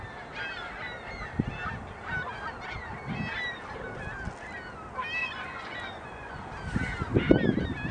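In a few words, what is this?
beaver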